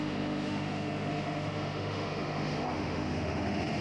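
Steady electric hum of a JUKI industrial sewing machine's motor running idle, with no stitching.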